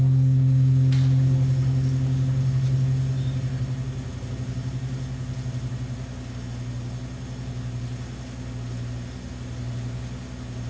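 Amplified acoustic guitar's last low chord ringing out and slowly fading over about five seconds, leaving a steady low hum. A faint click about a second in.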